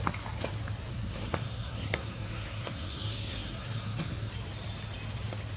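Outdoor forest ambience: a steady low hum and faint high chirping, with scattered sharp clicks and snaps at irregular moments.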